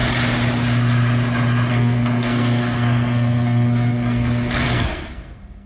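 Electric garage door opener lowering a sectional garage door. A steady motor hum runs over the noise of the door travelling in its tracks, then stops about five seconds in as the door shuts.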